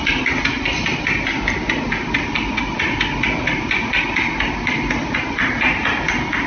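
Rapid, fairly even series of sharp metallic taps, about four a second, each with a short high ring, stopping near the end.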